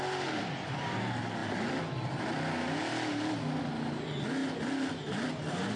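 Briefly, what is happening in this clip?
Monster truck engines revving hard, the pitch rising and falling again and again.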